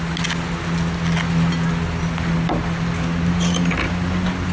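A spoon clicking against a small bowl as sugar is scraped into a stainless steel mixing bowl: a few light clinks, the sharpest about halfway through and a quick cluster near the end, over a steady low hum.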